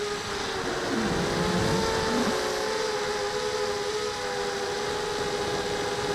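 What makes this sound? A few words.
quadcopter motors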